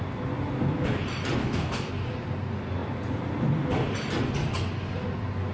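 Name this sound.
packaging machine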